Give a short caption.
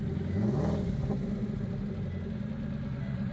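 Ford Shelby GT350's 5.2-litre flat-plane-crank V8 starting on the push button and settling into a steady idle.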